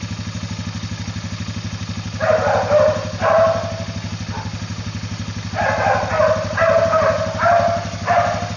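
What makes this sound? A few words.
ATV engine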